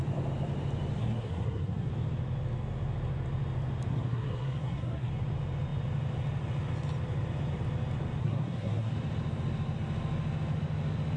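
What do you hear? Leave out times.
An electric express train's coaches and driving van trailer rolling past on the track, with wheel clatter and knocks.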